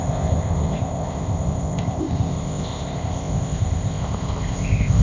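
Steady high-pitched insect chorus trilling without a break, with a low rumble underneath that grows louder near the end.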